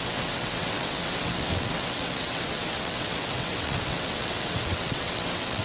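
Waterfall: the steady, even rush of falling water, with no change in level.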